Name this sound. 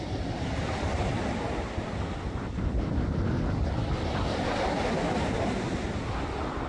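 ocean waves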